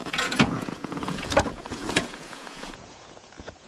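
Irregular crackling, scraping steps on a dry, stony dirt trail, with rustling, loudest in the first three seconds; after that a few fainter separate footsteps.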